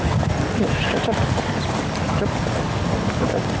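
Hoofbeats of a grey horse trotting on sand arena footing, soft knocks with a word of coaching between them.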